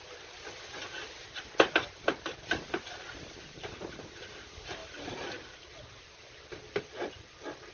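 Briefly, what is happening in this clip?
Irregular clicks and taps of insect screening being fitted by hand: the mesh and its spline being worked into the channel at the top of a screen frame.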